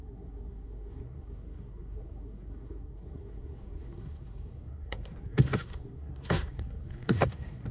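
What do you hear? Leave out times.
A steady low hum inside the Mazda CX-30's cabin.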